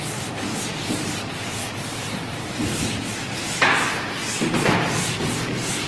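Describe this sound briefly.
Chalkboard being wiped with a cloth duster: steady rubbing in quick, repeated back-and-forth strokes.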